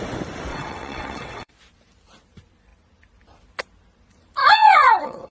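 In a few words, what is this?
puppy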